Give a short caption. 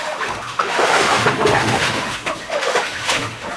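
A caver clambering through a tight rock passage: irregular scraping, rustling and knocking of clothing and gear against the rock, coming in uneven bursts.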